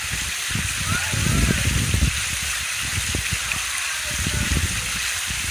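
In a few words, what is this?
fountain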